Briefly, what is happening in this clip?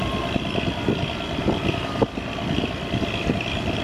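A river passenger launch's diesel engine running steadily under way, with rushing water and wind noise.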